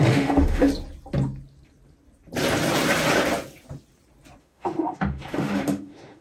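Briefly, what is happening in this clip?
Water scooped with a plastic jug from a plastic basin and poured back in, splashing in separate bursts.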